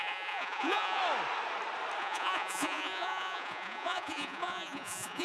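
A man's drawn-out excited cry about a second long, then more short excited shouted exclamations over steady stadium noise, as a close-range chance is missed and saved.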